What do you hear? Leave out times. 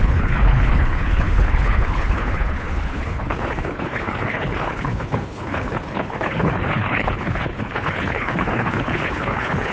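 Avalanche.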